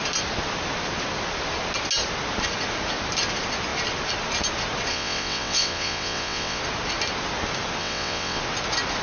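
Small sharp metallic clicks and ticks, spaced a second or more apart, as steel needle rollers are pushed and seated into the needle bearing race in the rear A-arm bore of a Polaris Outlaw 525; the sharpest click comes about two seconds in.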